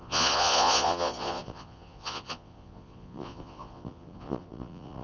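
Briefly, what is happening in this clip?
Handling noise from ceiling installation work.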